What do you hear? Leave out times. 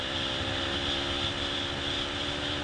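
Yamaha TT-R125's small single-cylinder four-stroke engine with an FMF exhaust, running under load as the bike is ridden.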